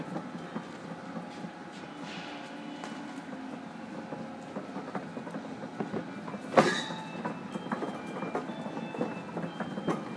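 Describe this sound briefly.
Shopping trolley rolling over a concrete warehouse floor: a steady rattle and rumble, with a few sharp knocks.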